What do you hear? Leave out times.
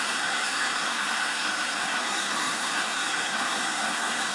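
Plumber's gas torch burning with a loud, steady roar as its flame heats a brass fitting on copper water pipe to sweat-solder the joint.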